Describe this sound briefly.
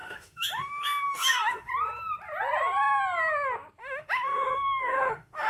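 Young puppies whose eyes have just opened, crying and whining without a break.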